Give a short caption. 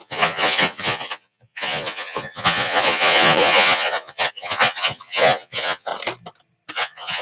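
Latex 260 twisting balloons being handled and twisted against each other: a busy run of irregular rubbing and crackling sounds.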